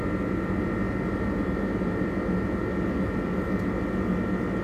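A steady machine drone: an even noise with a low hum and two thin higher steady tones, unchanging throughout.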